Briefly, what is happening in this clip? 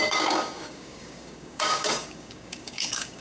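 An egg cracked on the edge of a non-stick frying pan.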